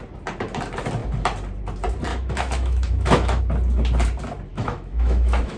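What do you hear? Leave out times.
Paper crinkling and rustling in quick, irregular crackles as ornaments are wrapped up in it.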